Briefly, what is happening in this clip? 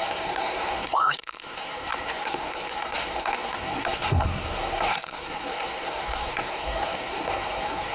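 Small pet rodents moving about in cloth bedding: many scattered sharp clicks and soft rustles over a steady hum.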